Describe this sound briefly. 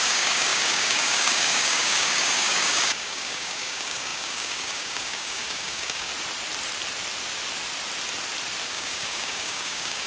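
Steady summer rain falling on forest leaves: an even hiss with no other sound standing out. Its loudness steps up or down abruptly several times.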